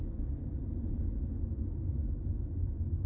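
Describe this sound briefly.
A car driving on the road, with a steady low rumble of road and engine noise.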